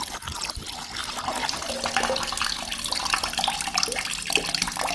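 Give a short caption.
Water running and splashing in a dense, steady patter.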